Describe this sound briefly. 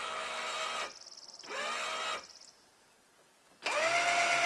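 The truck camper's jacks being run up by an electric motor, whining up to speed in three runs.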